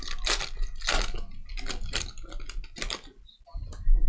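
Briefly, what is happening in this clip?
Foil wrapper of a Playoff football card pack being torn open and crinkled: a quick run of sharp crackles.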